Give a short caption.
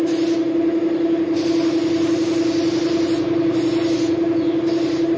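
Paint spray gun hissing in repeated bursts as its trigger is pulled and released, spraying the colour coat onto motorcycle body panels. Under it, a steady hum from the air compressor that feeds the gun runs throughout.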